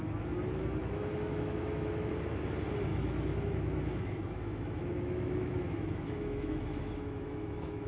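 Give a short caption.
Mercedes-Benz Citaro C2 hybrid city bus idling while stopped: a steady low engine rumble with a wavering whine above it.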